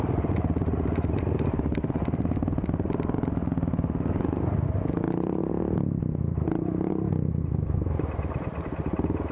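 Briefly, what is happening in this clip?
Single-cylinder engine of a Hero CBZ Xtreme motorcycle running at low speed on a rough stony trail.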